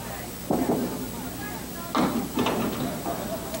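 A candlepin bowling ball striking the pins gives two sharp wooden knocks, about a second in and about two seconds in. The hit is light and takes down only a pin or so.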